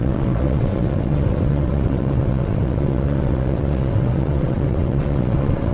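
Cabin noise of a 2018 Ford Edge's 2.0 TDCi four-cylinder diesel pulling at about 180 km/h: a steady engine drone under heavy wind and tyre roar.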